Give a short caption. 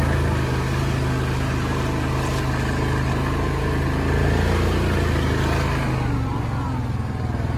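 Yamaha Grizzly 700 ATV's single-cylinder engine running under way.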